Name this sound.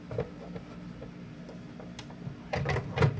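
handling noise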